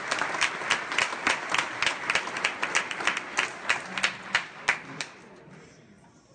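Audience applauding, with many hands clapping, fading away about five and a half seconds in.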